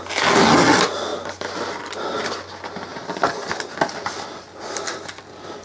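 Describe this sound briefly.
Cardboard tablet box and packaging being handled.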